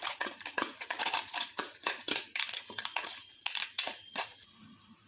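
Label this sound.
egg beating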